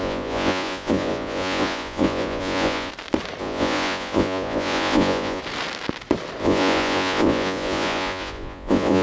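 Broekhoff Crown Executive compound firework battery firing: sharp shot reports about once a second, with a hissing crackle of gold glitter stars between them. Two reports come in quick succession near the end, followed by a swell of crackling.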